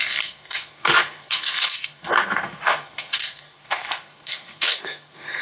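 Metal washers and spacers clinking against each other and a threaded steel rod as they are loaded onto a homemade bearing press; about a dozen light, irregular metallic clicks.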